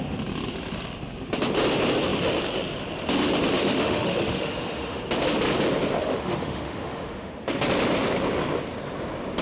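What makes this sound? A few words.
fireworks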